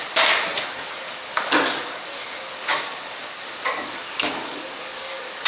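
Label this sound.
clicking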